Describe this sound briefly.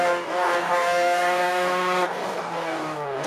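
Ford Puma rally car's engine, heard from inside the cabin, revving hard. Its pitch climbs and drops with gear changes and holds steady through long stretches.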